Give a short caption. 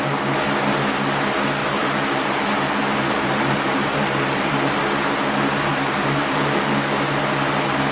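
Large Mastercraft metal fan running at a steady speed: an even rush of air with a low, steady hum underneath.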